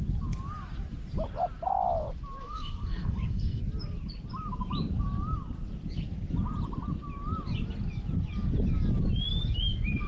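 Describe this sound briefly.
Spotted doves cooing in short repeated phrases, with other small birds chirping now and then, over a steady low rumbling noise.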